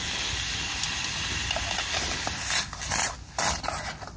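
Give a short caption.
Trangia spirit stove burning at full flame with its pot hissing steadily.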